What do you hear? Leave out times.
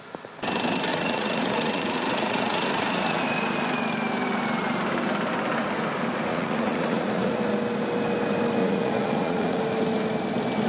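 M1 Abrams tanks on the move: steel tracks clattering without a break, with the whine of the gas-turbine engines drifting slowly up and down in pitch.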